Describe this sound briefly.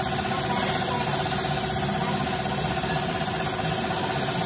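A motor or engine running steadily with a constant hum and hiss.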